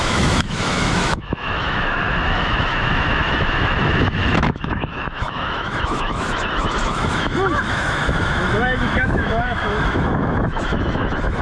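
Water rushing and splashing around an inflatable raft as it slides down a water-slide flume, with wind buffeting the microphone. The sound dulls suddenly about a second in, and dips again briefly about four seconds in.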